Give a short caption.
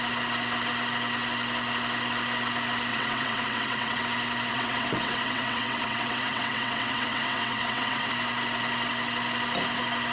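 Sailrite 111 industrial compound-feed sewing machine running steadily at full speed to wind a bobbin: an even motor hum and whine, with a few light clicks.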